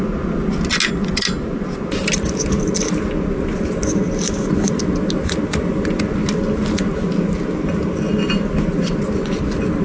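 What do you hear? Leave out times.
Scattered small clicks and light metallic rattles of crimp connectors and wires being handled and pushed onto the terminals at the back of gauges, over a steady low hum.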